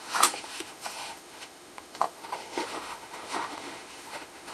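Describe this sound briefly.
Cardboard packaging of an AMD stock CPU cooler being handled: irregular scrapes, rustles and clicks as the box flaps are bent back and the heatsink is worked out of its cardboard insert.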